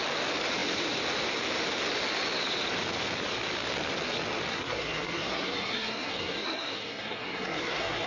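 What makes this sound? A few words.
wind noise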